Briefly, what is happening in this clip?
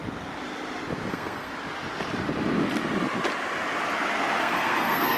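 Road and tyre noise of a moving car heard from inside the cabin.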